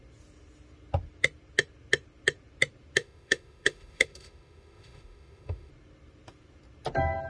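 A steady run of about ten sharp, evenly spaced clicks, about three a second, from a beat-making setup of pad controller and keyboard. Near the end a pitched note with overtones begins.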